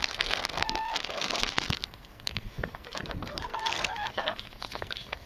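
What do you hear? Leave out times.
A bag crinkling and rustling as it is handled and opened.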